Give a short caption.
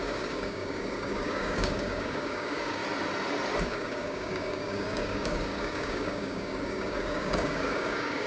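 Electric hand mixer running, its beaters churning a thick mixture in a stainless steel bowl with a steady motor hum.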